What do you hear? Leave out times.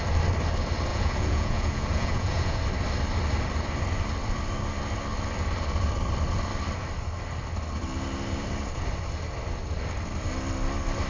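Enduro dirt bike's engine heard from on board while riding a trail, revving up in short climbs and easing off again several times over a steady low rumble.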